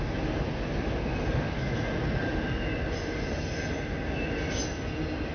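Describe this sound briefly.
Autorack freight cars rolling past: a steady rumble of steel wheels on the rails.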